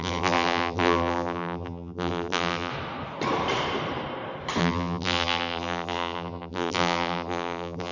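Badminton rackets striking shuttlecocks in an echoing hall: sharp, irregular hits about one or two a second, with softer thuds between them.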